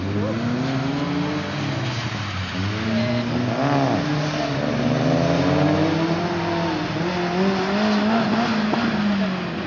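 Subaru Impreza WRX STI's turbocharged flat-four engine revving as the car slides around a wet skidpan, its pitch climbing and falling again every few seconds, with one sharp click near the end.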